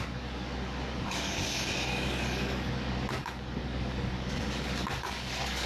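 Sharp light clicks of a soldering iron and a small circuit board being handled during desoldering, coming in three close pairs, over a steady low hum. A short hiss comes about a second in.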